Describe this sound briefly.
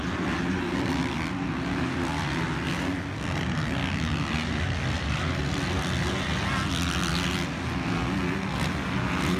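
Motocross race bikes' engines revving hard and rising and falling in pitch as riders climb and jump the dirt track.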